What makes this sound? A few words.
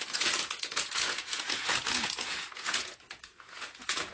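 plastic wrapping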